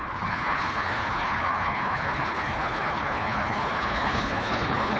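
Steady noise of heavy road traffic, a continuous din of many vehicles with no single one standing out, building slightly over the first second.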